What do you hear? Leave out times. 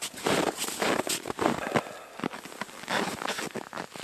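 Clinks and knocks of cookware being handled: a steel pan and a cup set down on a wooden board.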